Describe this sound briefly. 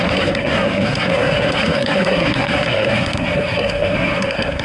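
Royal Enfield single-cylinder motorcycle pulling away and riding in traffic, engine and wind noise rising in loudness as it gathers speed.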